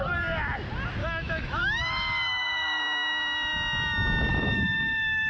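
Riders on a Slingshot reverse-bungee ride shrieking and laughing, then from about one and a half seconds in one long high scream held for about four seconds, over a low rumble of wind on the microphone.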